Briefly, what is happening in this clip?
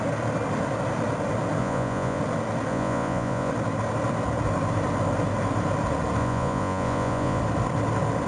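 Claas combine harvester and John Deere tractor engines running together as the combine unloads grain into a trailer on the move.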